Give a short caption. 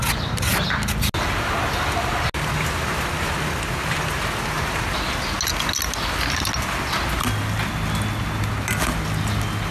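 Kitchen food-preparation sounds over a steady background hum. First come quick scratchy strokes of a green mango being shredded on a grater.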